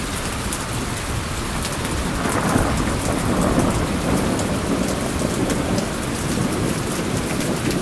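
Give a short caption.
Steady rain with thunder. A faint distant rumble comes early.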